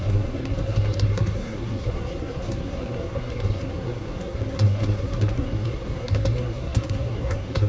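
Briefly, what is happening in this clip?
Typing on a computer keyboard: light key clicks in irregular spurts with short pauses between them. A faint steady hum runs underneath.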